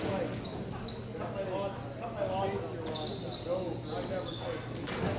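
Hockey players calling out to each other in a large rink, with the clatter of sticks and play around the net. A sharp knock sounds a little after four and a half seconds in.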